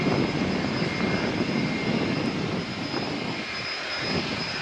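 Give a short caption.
Airbus A330-200 jet, with Pratt & Whitney PW4000 turbofans, rolling out after touchdown.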